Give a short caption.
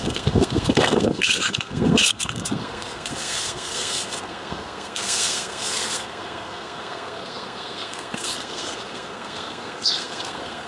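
Stiff-bristled wheel brush scrubbing an alloy wheel rim.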